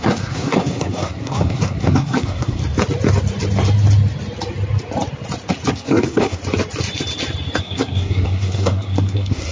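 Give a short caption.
A knife cutting and scraping along the packing tape of a cardboard shipping box, with hands rubbing and knocking on the cardboard: irregular scratching and several sharp knocks over a low steady hum.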